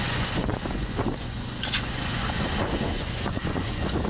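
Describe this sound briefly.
Bajaj Avenger 160 Street motorcycle's single-cylinder engine running at a steady pace on the move, a low steady hum under a rush of road noise.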